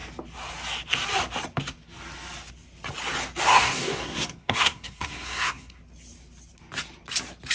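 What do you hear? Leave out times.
A bone folder rubbing newly glued bookcloth down onto book board in repeated scraping strokes, pressing the cloth into the hinge groove.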